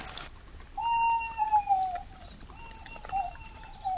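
Owl hooting: one long, slightly falling hoot about a second in, then a shorter, wavering hoot near the end.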